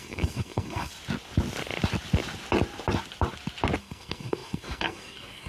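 Flat spatula scraping and knocking against a pan while stirring chopped onions being sautéed: a string of irregular sharp clicks, about two a second, thinning out near the end.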